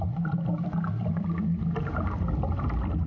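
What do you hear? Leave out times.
Underwater ambience.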